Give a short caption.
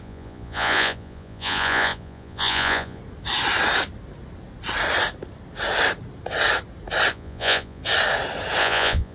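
A paintbrush's bristles stroke gold paint onto a styrofoam star.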